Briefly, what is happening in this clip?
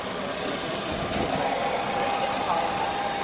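Steady mechanical hum filling a Boeing 737-300 cockpit, with a constant high whine running through it.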